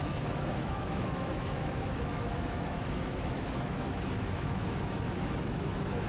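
Steady outdoor background noise with a low rumble, and a faint short high chirp twice near the end.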